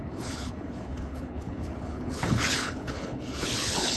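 Hands handling a small plastic LEGO model and brushing across the tabletop: soft rubbing in a few short strokes, a clearer one past halfway with a light knock, and another near the end.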